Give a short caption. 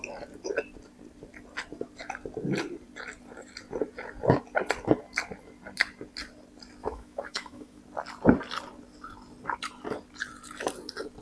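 Close-miked mukbang eating.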